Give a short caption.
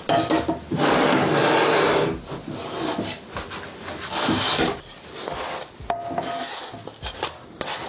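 Wooden spatula scraping and turning gözleme flatbread on a hot, oiled griddle pan, with the dough sizzling. Two long spells of scraping and sizzling.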